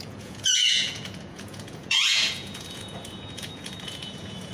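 Pet parrot squawking: two loud, shrill calls about a second and a half apart.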